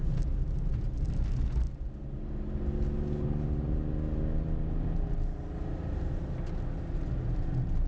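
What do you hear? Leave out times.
Toyota Aygo's engine, fitted with a K&N aftermarket air intake, heard from inside the cabin under hard acceleration. The engine note climbs in pitch through the revs and drops back at each gear change.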